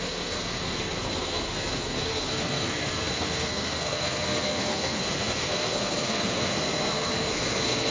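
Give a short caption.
Twin-screw plastic sheet extruder line running steadily: a continuous mechanical hiss with several steady whines, the highest a thin high-pitched whine.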